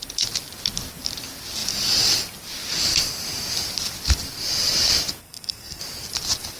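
Hands moving a plastic Monster High doll about: soft rustling of clothing and fabric with a few sharp clicks and taps, the loudest about half a second in.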